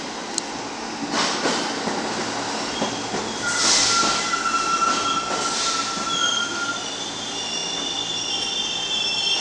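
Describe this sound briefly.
R46 subway train pulling in along the platform and slowing: wheels clicking over the rail joints, with surges of hiss.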